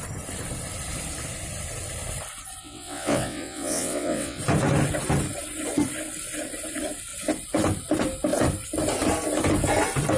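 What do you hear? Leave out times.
Metal spoon scraping and knocking against a metal pot as thick masala paste is stirred while it fries in oil, over a light sizzle.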